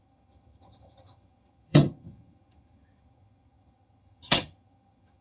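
Light paper handling, then two sharp knocks of small objects set down on a tabletop: the louder about one and a half seconds in, another near the end.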